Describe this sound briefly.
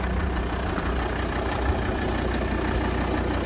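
A vehicle engine idling steadily.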